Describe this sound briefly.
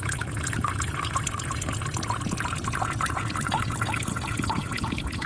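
Water pouring and trickling down into a drain below a metal grate: a steady splashing run of water with many small drips.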